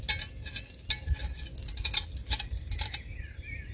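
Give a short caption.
Small birds chirping and calling throughout.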